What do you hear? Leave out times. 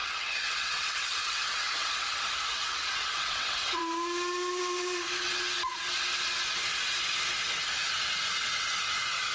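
Steam locomotive hissing steadily as steam escapes.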